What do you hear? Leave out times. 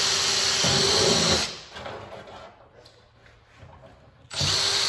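Cordless drill running steadily as it bores rivet holes through thin aluminium sheet.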